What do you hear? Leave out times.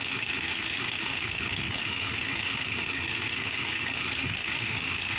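Borewell-cleaning air compressor's engine running steadily, a loud continuous drone with hiss.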